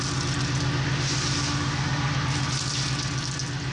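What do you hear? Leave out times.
Steady rain hissing on the boat's deck and canopy.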